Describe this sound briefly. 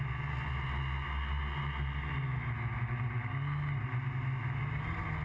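Steady, loud buzz of a MikroKopter QuadroKopter XL quadcopter's electric motors and propellers in flight, its pitch wavering up and down now and then as the motors change speed.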